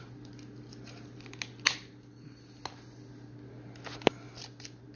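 Needle-nose pliers gripping and tugging a stiff leather lace and its lacing needle through a stitch hole: a few sharp small clicks and light handling noise, the sharpest click about four seconds in, over a steady low hum.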